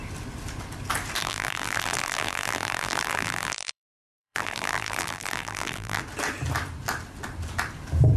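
Audience applauding, swelling to dense clapping about a second in. The sound drops out completely for under a second, then scattered claps thin out, with a low thump near the end.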